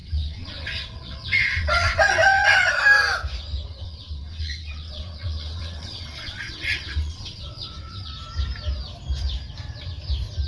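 A rooster crows once, about a second in, lasting a couple of seconds, over steady high chirping in the background.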